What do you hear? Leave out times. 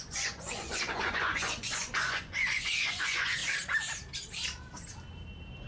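Crab-eating macaques giving rapid, high-pitched screeching calls as the troop chases and scuffles.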